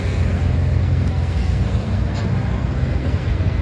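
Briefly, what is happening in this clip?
Diesel engine running steadily at idle, a low, even hum.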